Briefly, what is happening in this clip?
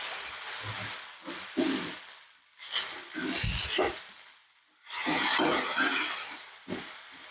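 Flat metal spatula scraping and clinking on a dosa tawa as it flips raw banana slices frying in oil, in a series of about six separate scrapes with brief pauses between, the oil sizzling under them.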